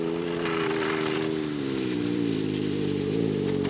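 Snowmobile engine running steadily, its note sagging slowly in pitch after about two seconds as the machine slows.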